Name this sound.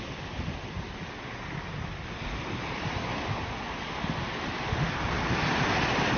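waves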